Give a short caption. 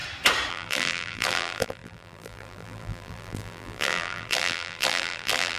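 Hammer blows on the aluminum steering knuckle and lower control arm, struck hard to break a seized lower ball joint free.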